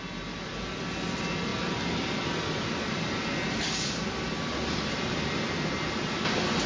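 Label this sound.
machinery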